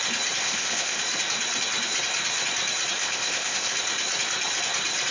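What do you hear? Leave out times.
Stuart Score twin-cylinder model steam engine running on compressed air, with its slide valves correctly timed: a fast, even train of hissing exhaust beats with the light clatter of the valve gear.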